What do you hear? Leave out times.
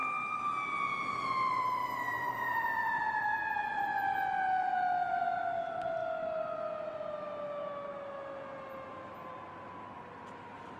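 2010 Pierce Quantum fire engine's siren wailing as it responds: a single tone that holds.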